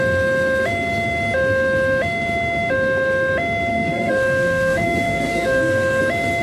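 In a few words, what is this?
level crossing alarm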